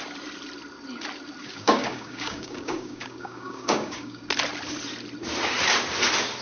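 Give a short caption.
Water splashing and trickling.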